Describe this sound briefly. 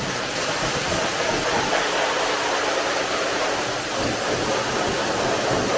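Water spraying onto a car's bodywork.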